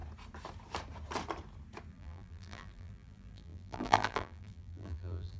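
Printed game boards being set into a black plastic box insert: a run of light knocks and scrapes, with a louder clatter about four seconds in.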